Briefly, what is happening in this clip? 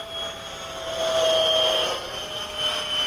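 64 mm electric ducted fan of an RC SA-43 Hammerhead jet flying past.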